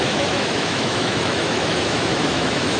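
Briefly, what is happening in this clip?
Steady rushing of the Trishuli River in flood, its flow risen and running high and muddy.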